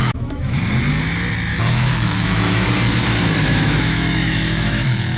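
Two lifted pickup trucks launching in a dirt drag race, their engines at full throttle. The revs climb, drop back and climb again.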